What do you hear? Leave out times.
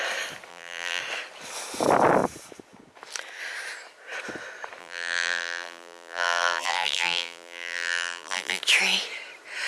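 A woman whispering in short breathy phrases, too quiet to make out words. A few sharp knocks come through it.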